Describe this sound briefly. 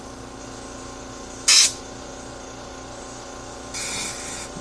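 Pressurized spray hissing in bursts: a few short sprays.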